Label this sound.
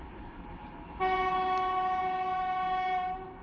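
locomotive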